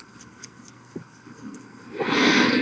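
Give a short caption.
A paint dropper bottle being shaken to mix the paint.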